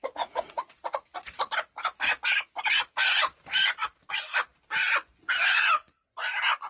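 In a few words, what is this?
rooster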